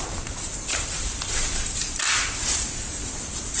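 A few short scrapes and rustles of a hand brushing over a TV's metal backlight panel and LED strips, the loudest about two seconds in and another near the end.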